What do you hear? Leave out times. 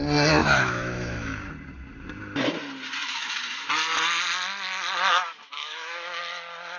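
Off-road race car engines at racing speed on a dirt track. First a car approaches and passes, its engine pitch dropping sharply.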